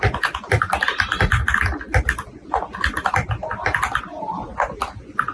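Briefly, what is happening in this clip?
Typing on an FL.CMMK MK870 tray-mount mechanical keyboard with stock Gateron Pro Milky Yellow linear switches, a steel plate, case and PCB foam and a tempest mod. The keystrokes come thick and fast in runs, broken by a few brief pauses.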